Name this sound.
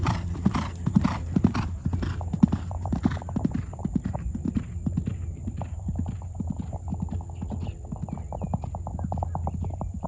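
horse hooves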